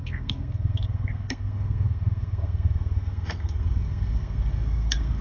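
Scattered light clicks and taps of a disassembled phone's parts and a metal tool being handled on a rubber repair mat, over a steady low background rumble.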